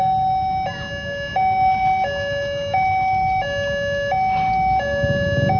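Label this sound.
level crossing alarm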